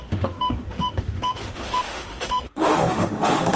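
Supermarket checkout flatbed barcode scanner beeping over and over as an item is swiped back and forth across it, with short beeps about two or three a second. Shortly before the end the beeping stops and a loud rushing noise takes over.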